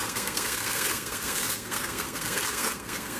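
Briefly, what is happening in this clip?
Plastic snack bag crinkling and crackling continuously as cheese curls and dry ramen noodles are crushed together inside it by hand.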